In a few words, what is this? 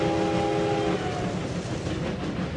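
steam locomotive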